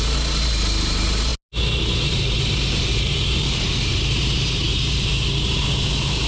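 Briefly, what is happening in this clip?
Engine-driven walk-behind saw cutting a line through asphalt.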